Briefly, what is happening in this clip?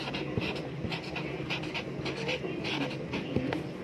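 Marker pen scratching across paper in many short, irregular strokes.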